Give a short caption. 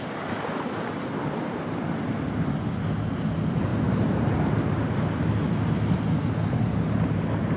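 Wind buffeting the microphone over small waves washing on the shore, in gusts.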